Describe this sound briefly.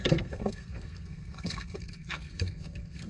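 Scattered clicks and knocks of fishing tackle and hands against a small boat's hull as a hooked fish is hand-lined aboard, over a steady low rumble.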